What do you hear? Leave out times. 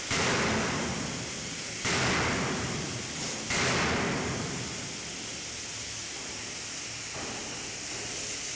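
A 5-ton fully hydraulic closed-die forging hammer striking a hot workpiece.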